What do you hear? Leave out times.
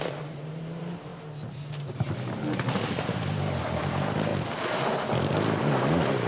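Rally cars at full throttle on a gravel stage, one after the other, engines rising in pitch through the gears with a short break at each gear change.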